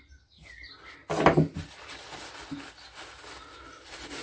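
A knock as a small engine part is set down on the wooden workbench about a second in, then the soft rustle of paper towel rubbing over the parts as they are wiped clean.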